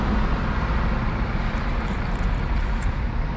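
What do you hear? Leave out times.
Steady road traffic noise: a continuous rumble of passing vehicles on a busy street.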